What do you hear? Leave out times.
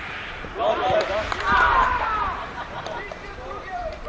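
Football being kicked during play on an artificial-turf pitch, with scattered distant shouts from players.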